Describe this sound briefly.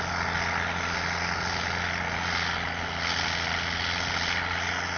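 A large engine running steadily, with a deep hum, slowly growing fainter as it moves away.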